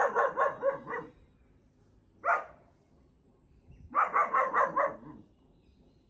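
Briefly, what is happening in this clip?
German shepherd puppy, about four months old, barking.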